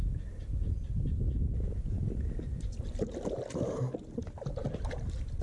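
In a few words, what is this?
water splashing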